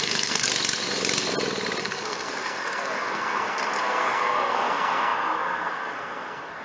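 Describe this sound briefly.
Late-1960s Snapper rear-engine riding mower's Briggs & Stratton engine running while cutting grass.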